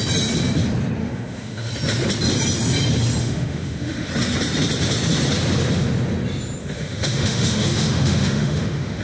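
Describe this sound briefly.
Steel wheels of a double-stack intermodal train's loaded well cars rolling past close by at speed.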